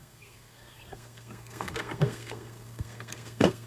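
A plastic-wrapped bundle of split kindling being lifted out of a wooden 2x2 bundler frame: a few faint knocks of wood on wood around halfway, then a sharper knock near the end, over a steady low hum.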